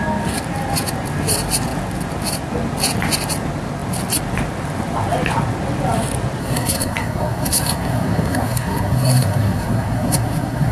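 Fingertips tapping a smartphone touchscreen while typing: faint, irregular clicks over quiet room tone.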